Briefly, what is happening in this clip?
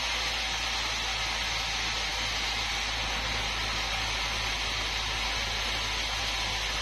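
Sawmill band saw running and cutting lengthwise through a big mahogany log: a steady, unbroken sawing noise with a low, regular pulse from the machine underneath.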